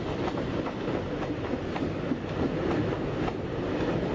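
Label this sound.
freight train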